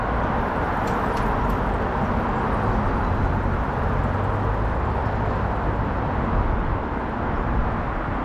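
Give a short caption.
City street ambience: a steady wash of traffic noise, with the low hum of passing vehicle engines rising out of it several times.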